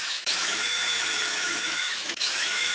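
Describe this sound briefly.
Cordless drill running at speed as it bores screw holes through a wooden board, with a steady high whine.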